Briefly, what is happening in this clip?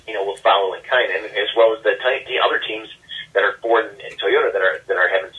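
Speech only: a man talking over a telephone line, the voice thin and narrow.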